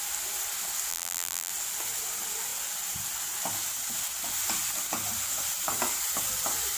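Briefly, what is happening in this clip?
Coriander and green chilli paste with peanuts frying in oil in a non-stick kadai, a steady sizzle.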